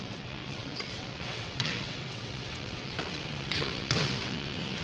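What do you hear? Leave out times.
A basketball bouncing on a concrete court in scattered, irregular thuds.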